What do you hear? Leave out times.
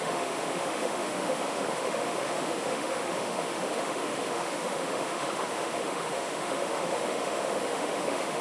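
Shallow, fast-flowing stream running over stones, a steady, even rush of water.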